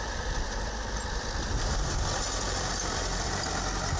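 Diesel farm tractor engine running steadily as it pulls a seed drill across a field.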